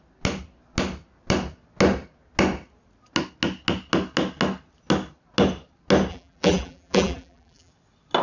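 A mallet striking a bench chisel that is chopping into a dark wenge hardwood block: about eighteen sharp knocks, mostly two a second, with a quicker flurry in the middle and a last single blow near the end.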